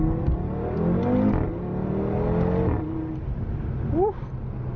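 Audi car engine heard from inside the cabin, pulling through the gears: its pitch climbs, drops at a gear change about one and a half seconds in, climbs again and drops near three seconds. A brief, sharp rising sound stands out about four seconds in.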